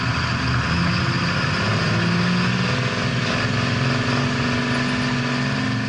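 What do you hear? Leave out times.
A large truck engine running.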